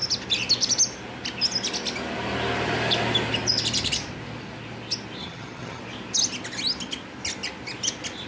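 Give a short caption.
Caged sunbird, the bird keepers' "five-colour sunbird", singing in quick, high twittering chirps and trills that come in bursts with short pauses.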